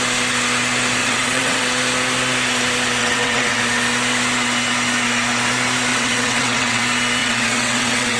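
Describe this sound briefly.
Simson Star moped's single-cylinder two-stroke engine held at high revs during a burnout, the rear tyre spinning on the spot.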